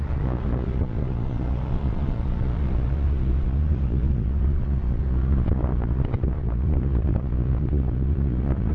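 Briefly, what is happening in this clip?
Wind buffeting the microphone while riding a scooter, over a steady low rumble of road and traffic noise.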